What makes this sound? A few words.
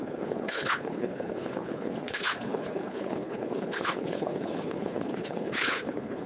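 plastering trowel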